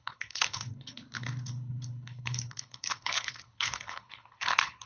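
Peanuts in their shells being cracked open and shelled with the fingers close to the mic: a run of short, sharp cracks and crackles.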